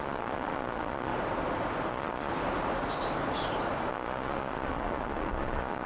early autumn morning in ginostra, stromboli. i missed the donkeys.
20 October 2009, 06:50